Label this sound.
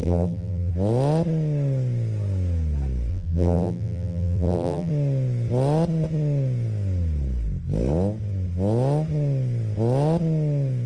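car engine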